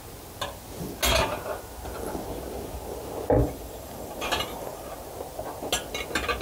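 A metal slotted spatula knocking and scraping against an empty stainless steel frying pan a few times, with the loudest knock about a second in and faint ticks near the end. Between the knocks there is near silence.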